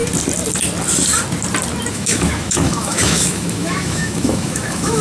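Fingers mixing rice and curry on steel plates, with chewing: soft wet squishing and scattered light clicks.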